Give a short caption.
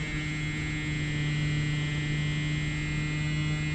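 Electric motor and propeller of a Slowstick RC model plane running at steady cruise power: a constant hum with a thin, higher whine over it.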